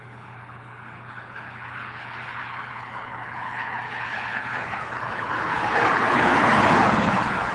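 A semi-trailer truck approaching on the highway. Its tyre and engine noise grows steadily louder to a peak about seven seconds in as it draws near, then begins to ease off.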